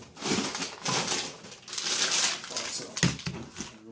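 Cardboard box handled and slid over a counter and a paperback book, rustling and scraping in several bursts, with a sharp thump a little after three seconds in as the weighted box is set down.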